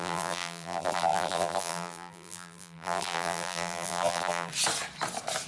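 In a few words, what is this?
plastic bottle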